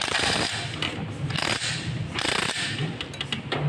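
Socket ratchet wrench clicking in three short bursts as it turns the stator mounting bolts inside a motorcycle's crankcase side cover.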